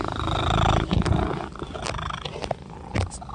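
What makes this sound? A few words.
cat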